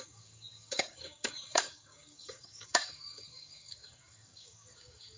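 Irregular clicks and knocks of a knife cutting slices off a peeled root held in the hand, the pieces dropping into a stainless steel bowl.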